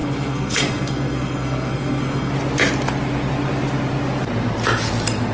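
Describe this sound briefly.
A large chef's knife cutting through watermelon rind and aspic on a hard table.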